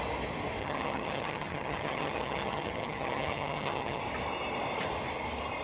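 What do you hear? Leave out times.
Container freight train wagons running past a level crossing at speed, wheels clattering over the rail joints with the occasional sharp clank.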